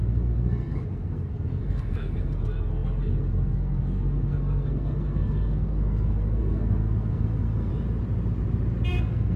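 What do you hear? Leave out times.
Car driving along a wet road, heard from inside the cabin: a steady low engine drone with tyre and road noise.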